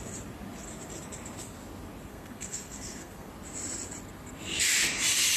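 Drawing strokes on paper: faint short scratches, then much louder, steady scratching from about four and a half seconds in.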